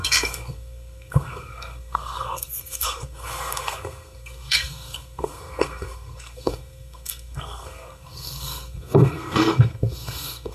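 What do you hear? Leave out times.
Close-up chewing and mouth sounds of someone eating rice and stuffed tofu, with a metal fork clicking against a ceramic plate.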